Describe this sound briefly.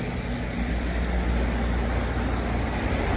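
Strong wind buffeting the phone's microphone: a steady low rumble under a wide hiss.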